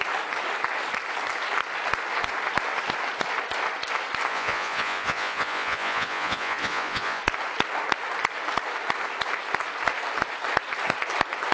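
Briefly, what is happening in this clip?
An audience applauding.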